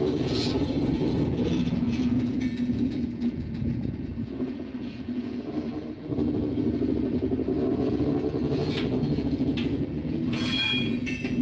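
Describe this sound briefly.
Intercity passenger coaches rolling past on the track: a steady, dense rumble of wheels on rails.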